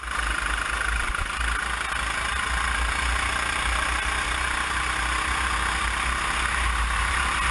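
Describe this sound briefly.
Kart engine running at speed, its note drifting up and down through the corner, under loud wind rush on the onboard camera's microphone.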